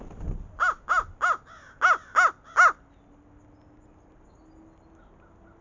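Crow cawing six times in quick succession, in two runs of three, the second run louder.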